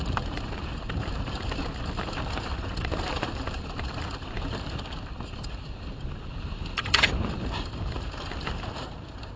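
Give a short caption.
Mountain bike ridden fast downhill on a helmet or bar camera: a steady rumble of tyres on dirt, asphalt and gravel, mixed with wind on the microphone and the rattle of the bike.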